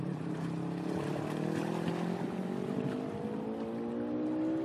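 A boat engine running, its pitch rising slowly and steadily, over water and wind noise.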